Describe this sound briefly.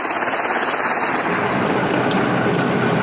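MH-60 Seahawk helicopter hovering, its rotor and turbine giving a steady noise.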